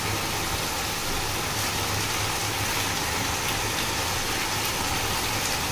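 Chicken curry sizzling steadily in a nonstick kadai over a gas burner.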